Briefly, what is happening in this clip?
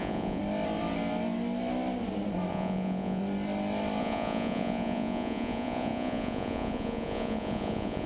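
Race car engine heard inside the stripped, roll-caged cabin, running hard.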